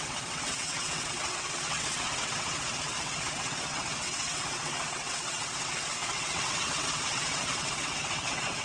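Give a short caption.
Homemade band sawmill running steadily as teak boards are fed through its blade.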